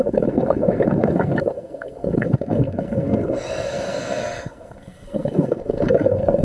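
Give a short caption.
Scuba diver breathing through a regulator underwater.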